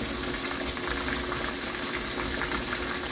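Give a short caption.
Catfish pieces deep-frying in a pot of hot oil: a steady sizzle.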